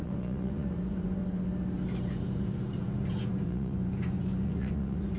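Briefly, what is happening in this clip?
A river cruise boat's engine running with a steady, low, unchanging drone, heard inside the cabin, with a few faint light clicks on top.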